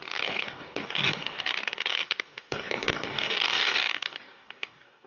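A 100-shot fireworks cake with 2 cm tubes firing its last shots. Sharp bangs from launches and bursts come with a crackling hiss of crackle stars between them, then thin out and stop near the end.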